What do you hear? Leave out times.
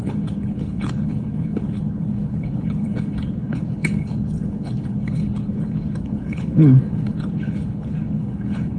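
A person chewing a mouthful of fried rice and sweet and sour chicken, with many small wet clicks of chewing.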